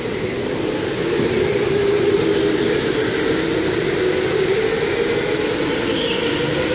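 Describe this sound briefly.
Electric go-kart motors whining as several karts race around an indoor track, their pitches rising and falling as they speed up and slow, over a steady hiss.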